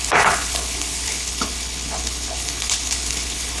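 Small dried anchovies frying gently in oil in a nonstick pan over low heat: a soft, steady sizzle. A couple of short knocks break in, one about a third of a second in and another near the end.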